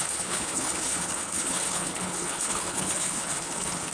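Crushed garlic frying in coconut oil on a heated tempering stone in a ladle over a gas flame: a steady sizzle with constant fine crackling.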